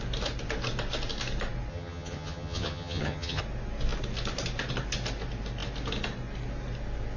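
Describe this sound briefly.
Typing on a computer keyboard: irregular runs of quick keystrokes broken by short pauses, over a steady low hum.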